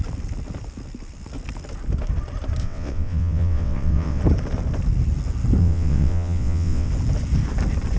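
Wind buffeting the microphone while riding a mountain bike on a trail, a continuous low rumble, with scattered clicks and rattles from the tyres and bike over the ground.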